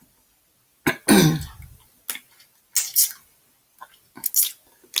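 Close-miked eating: a short throaty vocal sound with a falling pitch about half a second in, then wet lip smacks and mouth clicks while snow crab meat dipped in sauce is eaten and fingers are licked.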